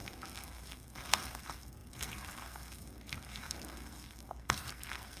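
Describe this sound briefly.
Tongs tossing stir-fried noodles and vegetables in an enameled cast-iron braiser: wet stirring with irregular clicks and knocks of the tongs against the pan.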